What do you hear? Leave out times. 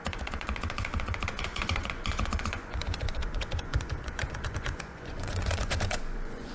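Keychron K3 low-profile mechanical keyboard with hand-lubed brown switches being typed on fast.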